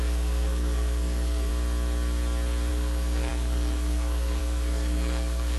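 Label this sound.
mains hum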